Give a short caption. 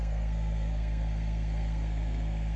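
John Deere 3036 tractor's diesel engine running steadily at a constant speed while it drives its mounted solar-panel washing sprayer.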